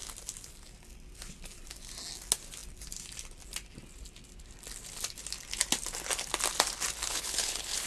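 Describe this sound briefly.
Foil trading-card pack wrappers crinkling and tearing as packs are opened, with light rustles and clicks of cards being handled.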